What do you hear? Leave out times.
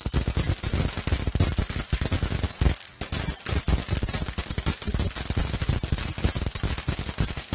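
Ground fountain firework crackling: a loud, dense stream of rapid pops from its crackling stars.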